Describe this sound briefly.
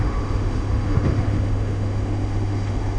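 Steady low hum of a running kitchen appliance.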